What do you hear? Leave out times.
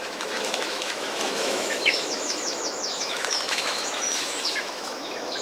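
Mallard ducklings peeping: many short, high chirps, over a steady outdoor background.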